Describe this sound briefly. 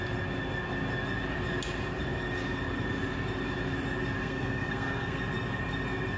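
Overhead bridge crane travelling with a steel coil of about 20 tons on its hook: a steady high-pitched whine from its drive over a lower hum and rumble.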